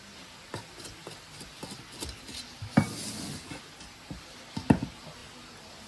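A wooden spoon scraping and tapping inside a nonstick pot as rice is spread and pressed, with a scatter of small knocks and two sharper knocks about two and a half and four and a half seconds in.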